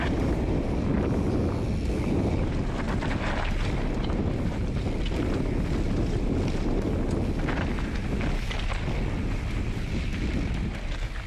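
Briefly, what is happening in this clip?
Wind buffeting the microphone of a camera on a moving bicycle: a steady, heavy rumble. Scattered knocks and crackles come from the tyres rolling over a rough gravel path.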